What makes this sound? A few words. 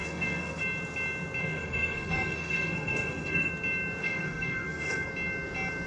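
crossing bell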